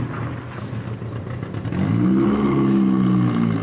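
A passing motor vehicle's engine over outdoor background noise. It comes in about halfway through, rising in pitch, then holds and eases off.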